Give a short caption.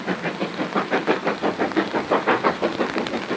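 BR Standard Class 4MT steam locomotive working its train with a rapid, even exhaust beat, heard through steady rain.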